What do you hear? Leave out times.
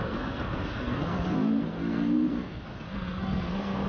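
2018 KTM 300 TPI's single-cylinder two-stroke engine being ridden hard, its revs climbing and dropping over and over with the throttle.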